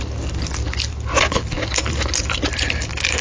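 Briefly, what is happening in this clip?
Close-miked chewing and eating sounds of people eating grilled fish and rice with their hands: wet mouth clicks, lip smacks and occasional crisp bites at irregular intervals.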